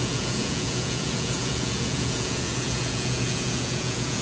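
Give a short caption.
Continuous tube mill running: a steady industrial drone and hiss over a low hum.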